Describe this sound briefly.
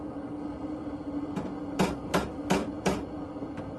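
Wire fry basket knocking against the metal frame of a propane deep fryer.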